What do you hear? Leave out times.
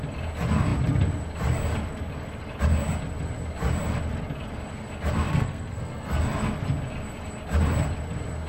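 ABB IRB120 six-axis robot arm's servo motors running as it moves a paintbrush between the paint cups and the paper.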